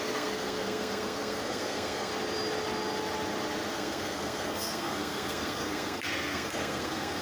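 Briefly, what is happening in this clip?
Steady machinery noise from a Weeke Venture CNC machining center running, a constant hum with a held tone.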